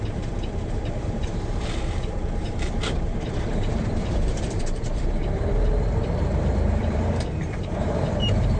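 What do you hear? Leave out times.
Peterbilt semi truck's diesel engine running steadily under way, a low rumble heard from inside the cab, with a few short clicks and rattles.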